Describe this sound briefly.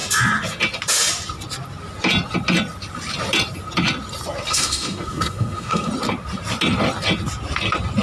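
Wrench being worked in short strokes on a front brake caliper, giving irregular ratchet-like clicks and metal clinks as the caliper piston is pressed back into its bore.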